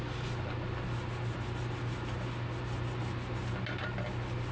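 Cloth wiping a plastic leaf-blower fuel tank in quick repeated rubbing strokes, about four a second, over a steady low hum. A short squeak comes about three and a half seconds in.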